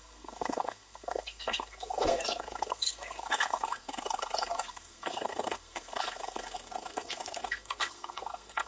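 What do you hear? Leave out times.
Fresh ginger being rubbed back and forth on a small hand grater over a ceramic bowl: quick, irregular scraping strokes.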